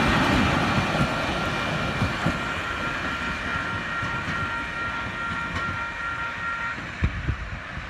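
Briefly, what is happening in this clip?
Passenger train's last carriage rolling past and away, wheels on the rails fading steadily.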